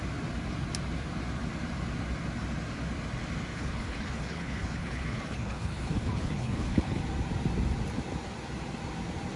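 Turbocharged 1.5-litre three-cylinder engine of a 2017 MINI Cooper Countryman idling steadily, heard from inside the cabin.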